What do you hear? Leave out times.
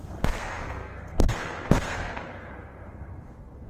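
Firecrackers going off, seven sharp bangs in three groups.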